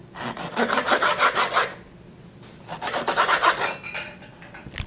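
Kitchen knife sawing back and forth through raw catfish fillet on a wooden cutting board, rasping against the wood. It comes in two spells of quick strokes, then a single sharp click near the end.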